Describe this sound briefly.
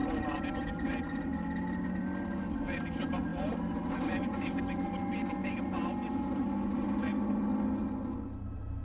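Inside a Mitsubishi Carisma GT rally car at speed on gravel: the turbocharged four-cylinder engine climbs in revs and drops back at each gear change, several times over. Gravel clatters against the car in many sharp ticks, and the co-driver's voice calls pace notes over the noise.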